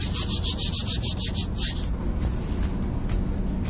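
Powder-coated hands rubbing briskly together, a fast run of dry, hissing strokes, about eight a second, lasting nearly two seconds.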